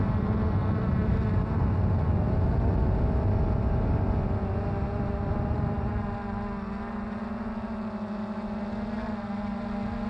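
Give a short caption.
Multirotor drone's electric motors and propellers whining in flight, heard through a camera mounted on the drone, over a low rumble.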